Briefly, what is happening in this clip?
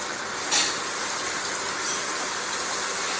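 Water spilling steadily from the tiers of a three-tier fiber fountain and splashing into its basin.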